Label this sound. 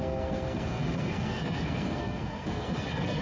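vehicle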